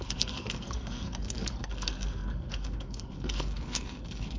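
Close-up chewing of a mouthful of chicken wrap: a run of small sharp mouth clicks and crunches, with soft crinkles of the paper wrapper in the hands.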